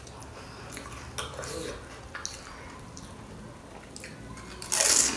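Panipuri being handled and eaten: soft clicks and taps of crisp puris and utensils against a steel bowl, then one loud, brief crunching burst about five seconds in as a filled puri is eaten.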